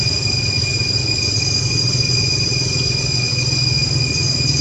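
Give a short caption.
Steady insect chorus in the forest: a constant high-pitched drone that pulses slightly in its upper part, over a low steady rumble.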